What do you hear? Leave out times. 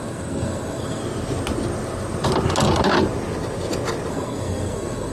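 Wires and plastic connectors of a truck's dash wiring harness being handled.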